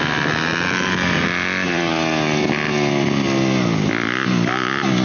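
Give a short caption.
Dirt bike engine during wheelies.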